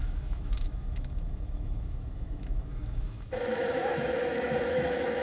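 Low, steady engine rumble heard inside a car cabin, then, about three and a half seconds in, a handheld butane gas torch burning with a steady hiss and a constant hum-like tone.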